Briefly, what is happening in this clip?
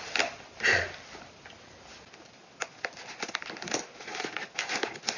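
Kraft-paper plant wrapping being crumpled and torn open by hand, in irregular crackling bursts.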